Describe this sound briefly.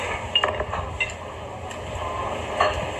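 Close-up eating sounds of udon being finished from a ceramic bowl: slurping and mouth sounds, with scattered short clicks and knocks of chopsticks against the bowl, over a steady low hum.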